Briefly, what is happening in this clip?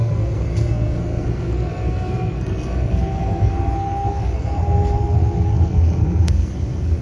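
Interior of an FGC UT-115 electric train running: a steady low rumble.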